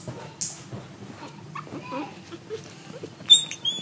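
Four-week-old Chihuahua puppies giving small squeaks and whimpers as they scramble over one another. A sharper, high-pitched squeal comes near the end.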